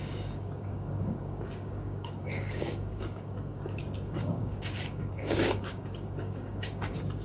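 A person eating noodle soup: slurping noodles off a spoon and chewing, with small wet clicks, the loudest a short slurp about five and a half seconds in, just after a sharp click. A steady low hum sits underneath.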